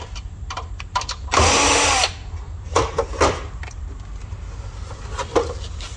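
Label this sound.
cordless drill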